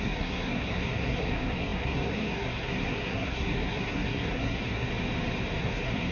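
Steady, even hiss of car-cabin background noise, with nothing standing out from it.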